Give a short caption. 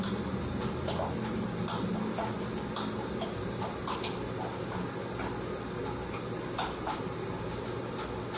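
A spoon clinking and scraping against a glass measuring cup as a flour-and-water gravy mix is stirred to break up the lumps. The light, irregular clinks go on throughout.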